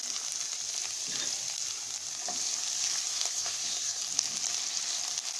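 Chopped onions frying in hot oil in a steel pot, stirred with a wooden spatula: a steady sizzling hiss dotted with small crackles.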